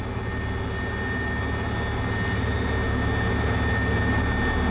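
Helicopter in flight heard from inside the cabin: a steady engine and rotor drone with a constant high turbine whine, slowly growing louder.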